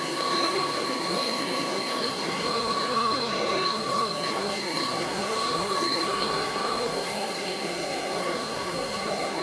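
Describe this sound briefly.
Vintage Kirby Heritage Turbo upright vacuum with a 13-inch cleaner head running while it is pushed over carpet. The motor sounds as a steady rush of air with a constant high whine on top.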